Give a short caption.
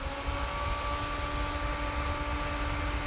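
Mini evaporative air cooler's fan: a few light clicks and knocks as the plastic unit is handled.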